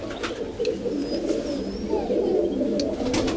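A flock of domestic pigeons cooing together in a loft, many overlapping low coos, with a few sharp clicks and a short high chirp among them.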